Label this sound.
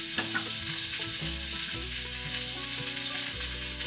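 frying food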